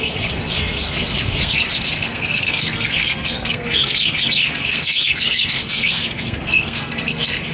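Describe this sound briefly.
A flock of caged budgerigars chirping and chattering nonstop, many birds at once.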